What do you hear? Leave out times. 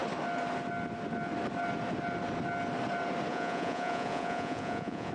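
Level-crossing alarm ringing steadily as a two-car diesel railcar runs slowly through the crossing.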